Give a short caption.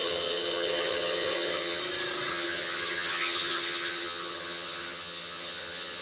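Small petrol engine running a homemade band sawmill whose band wheels are motorcycle wheels, with a high-pitched squeal from the running blade and drive.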